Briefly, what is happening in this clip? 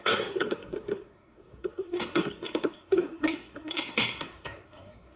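Aluminium pressure cooker's lid being put on and closed.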